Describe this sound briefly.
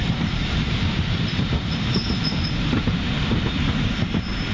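A steam-hauled train of coaches, behind LMS Royal Scot Class 46115 Scots Guardsman, rolling slowly through a station with a heavy rumble and wheels clicking over rail joints.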